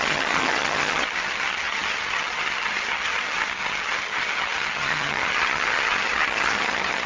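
A large audience applauding steadily, heard on an old LP recording of a speech.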